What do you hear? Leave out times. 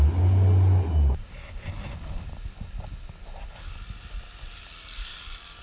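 Electric animal clippers running steadily with a high whine as they shear the hair of a cow's tail.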